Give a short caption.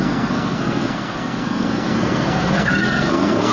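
Mercedes-AMG GT's twin-turbo V8 revving up and down again and again while the rear tyres spin and squeal as the car slides in a smoky drift.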